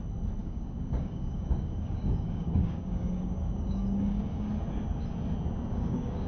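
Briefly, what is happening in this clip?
Tram heard from inside the car as it pulls away and gathers speed: a rising whine climbs in pitch over the steady rumble of the wheels on the rails, getting louder toward the later part.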